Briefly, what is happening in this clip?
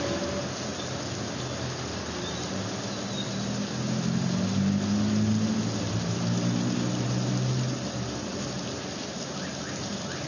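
Heavy rain pouring steadily onto a street, heard from inside a car, with vehicles driving through the water.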